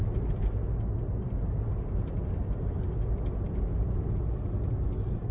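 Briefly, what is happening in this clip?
Steady low rumble of a car driving on a tarred road, heard from inside the cabin.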